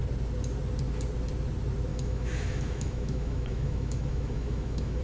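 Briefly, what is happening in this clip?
A clock ticking steadily over a steady low electrical hum.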